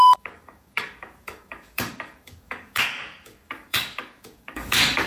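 A loud, steady 1 kHz test-tone beep of a colour-bars glitch transition, cutting off after about half a second. Faint scattered clicks and taps follow, about one a second, until the sound grows busier near the end.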